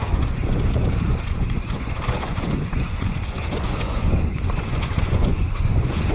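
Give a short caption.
Mountain bike riding fast down a dirt trail: steady wind buffeting the microphone over tyre noise, with the bike clattering on bumps many times throughout.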